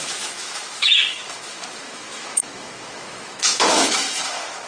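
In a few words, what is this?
bow and arrow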